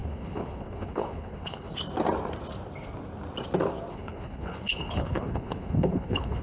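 Tennis rally on a hard court: racket strikes and ball bounces as short knocks, with players' footsteps between them. The sharpest crack of a hit comes about four and a half seconds in.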